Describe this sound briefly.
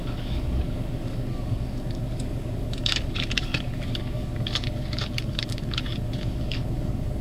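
Car engine idling steadily, heard from inside the cabin.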